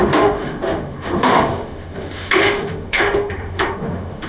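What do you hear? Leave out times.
Screwdriver knocking and clicking against the metal water valve and mounting bracket of a Yang gas water heater as a screw is fitted and turned: a string of irregular sharp knocks.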